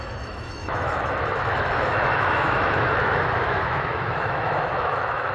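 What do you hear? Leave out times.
Jet engines of taxiing fighter jets running steadily, a rushing noise with a thin high whine on top.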